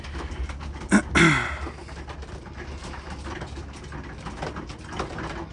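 Racing pigeons pecking grain from a feed trough: many small irregular clicks and taps over a low steady hum, with one brief louder sound falling in pitch a little over half a second in.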